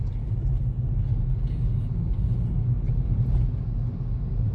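Steady low rumble of a car on the move, heard from inside the cabin: road and engine noise.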